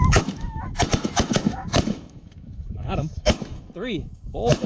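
Volley of shotgun fire from several waterfowl hunters shooting at a passing flock of geese: about seven shots, four in quick succession in the first two seconds, then single shots near the middle and near the end.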